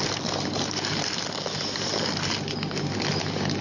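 Plastic fish bags crinkling and rustling as they are handled, a dense run of small crackles over a steady low hum.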